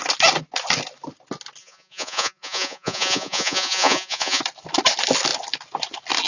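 Inflated latex twisting balloons squeaking and rubbing against each other and the hands as they are twisted into a pinch twist for the monkey's ear: many short irregular squeaks and crackles.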